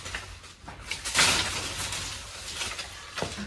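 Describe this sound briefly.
A long pole poking and knocking among tree branches, with leaves rustling and twigs clattering in irregular bursts, some sharp and loud.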